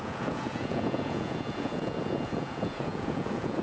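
Cabin noise of a BMW 335i at speed: the turbocharged straight-six running, with steady road and wind noise.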